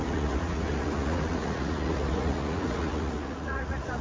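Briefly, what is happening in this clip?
Steady rush of water jetted up the FlowRider surf simulator's sheet wave.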